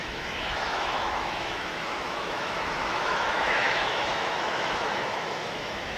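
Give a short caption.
Boeing 737-700's CFM56-7B turbofan engines at low taxi power as the airliner rolls slowly along the runway: a steady jet whine and rush.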